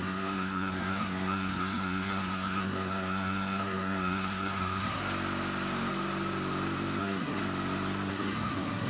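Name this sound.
motorcycle engine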